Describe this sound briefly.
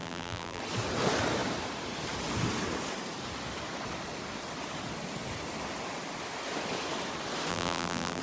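Small surf breaking and washing up a sandy beach.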